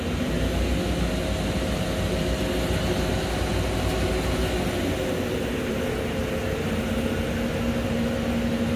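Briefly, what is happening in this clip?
Boat engine running with a steady drone.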